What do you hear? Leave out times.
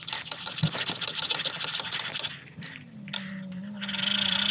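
Steel plane iron held in a roller honing guide being rubbed on fine abrasive paper on glass.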